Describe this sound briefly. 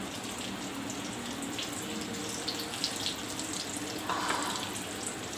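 Sabudana and potato cutlets shallow-frying in oil in a pan on a very low flame: a steady sizzle with small crackles and pops.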